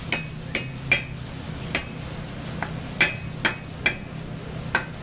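Aluminium sauté pan being shaken and tossed over a gas burner to cook spinach: repeated sharp metallic clinks, roughly two a second and unevenly spaced, as the pan knocks about on the range.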